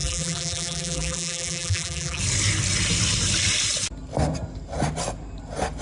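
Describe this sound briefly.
Green papaya being shredded with a hand shredder, a run of quick rasping strokes.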